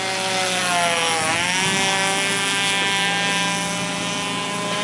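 Small .074 model glow engine of an RC airplane in flight, a high buzz. Its pitch sags about one and a half seconds in, then jumps back up and holds steady.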